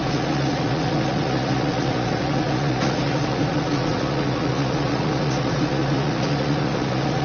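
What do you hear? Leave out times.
Alexander Dennis Enviro 300 single-deck bus's diesel engine idling, heard from inside the passenger saloon: a steady hum that holds one pitch throughout.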